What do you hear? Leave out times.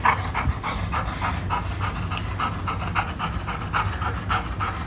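Dog panting quickly and evenly, with a toy held in its mouth during a game of tug.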